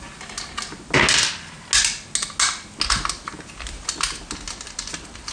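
Small screwdriver backing screws out of the metal body of a car tailgate lock: faint, irregular clicks and ticks of the bit turning in the screw heads and of small parts being handled.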